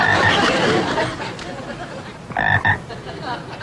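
Frog croaking: a short croak at the start, then a quick double croak about two and a half seconds in.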